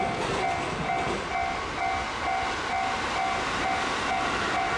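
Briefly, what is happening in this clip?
Level-crossing warning bell ringing in quick two-tone pulses over the noise of a passing Keikyu train.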